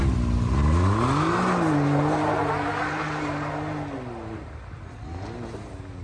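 Off-road side-by-side engine revving hard, its pitch climbing steeply and then holding high before easing off about three and a half seconds in. A loud rushing hiss rides on the peak as the tires spin on the wet, slippery trail.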